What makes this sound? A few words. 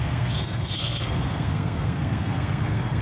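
animal call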